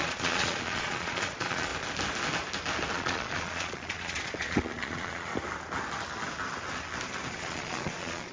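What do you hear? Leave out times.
Consumer fireworks going off, a dense run of pops and crackles in quick succession.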